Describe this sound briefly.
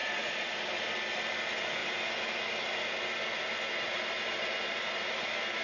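Old electric hand mixer running steadily, its beaters whipping stiff egg whites in a stainless steel bowl as the yolks are added: a steady motor whine over a rushing hiss.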